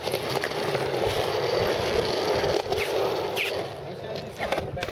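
Skateboard on concrete: a steady, rough rolling and grinding noise of urethane wheels and trucks on the park's concrete for about four seconds, then it drops away. Several sharp clacks of the board striking concrete come through it, a pair of them about four and a half seconds in.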